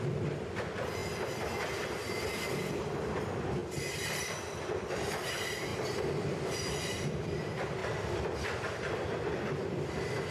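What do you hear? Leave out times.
Freight train of autorack cars rolling past at close range: a steady rumble of steel wheels on rail with repeated clicks and clacks at rail joints.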